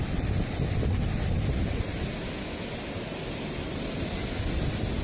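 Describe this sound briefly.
Surf washing in over a flat sandy beach, mixed with wind rumbling and buffeting on the microphone.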